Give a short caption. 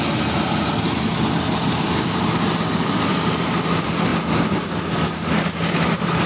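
Yanmar rice combine harvester running steadily while it cuts and threshes a rice crop, its engine and threshing machinery making a continuous mechanical drone with a low hum.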